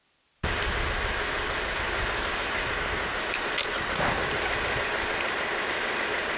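Steady outdoor street ambience: a low rumbling hum with faint steady tones that cuts in abruptly just under a second in. A little past halfway, three sharp clicks come within about half a second.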